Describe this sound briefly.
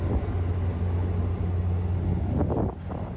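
Diesel engine of New Haven-liveried locomotive No. 2011 running with a steady low drone as it moves a passenger train slowly past, with the rumble of the rolling cars.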